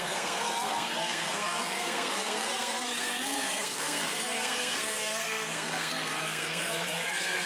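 Several 5th-scale gas RC trucks' small two-stroke engines running together, many overlapping engine notes rising and falling as the trucks rev and ease off around the track.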